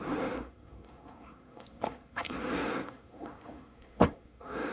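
Close-up handling of a Hornby OO gauge locomotive chassis and its small plastic and metal valve gear parts while the pistons are fitted: soft rustles and small clicks, with one sharp click a little after four seconds in.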